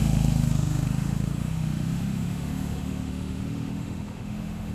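Small underbone motorcycle engine pulling away uphill, loud at first and fading steadily as the bike climbs away.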